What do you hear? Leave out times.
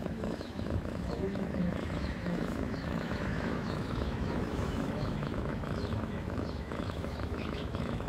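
Ginger kitten purring softly and steadily.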